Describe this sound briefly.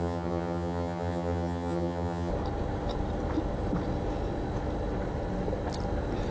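Eating soaked rice by hand: quiet chewing and the wet squelch of fingers mixing rice in rice water, with a few faint mouth clicks, over a steady background hum.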